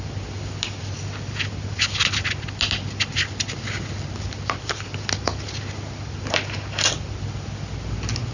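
Clicks and snaps of small hard plastic parts being handled and pulled apart as a yellow plastic toy figurine's cap comes off. The loudest snaps come about three seconds in and again about seven seconds in.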